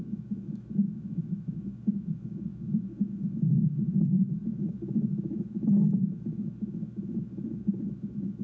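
Unborn baby's heartbeat heard through the mother's belly, played through a phone's microphone input: fast beats over a low rumbling whoosh. A louder brief scrape about five and a half seconds in.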